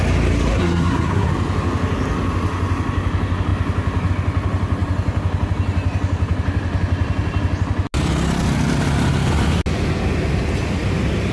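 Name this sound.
motorcycle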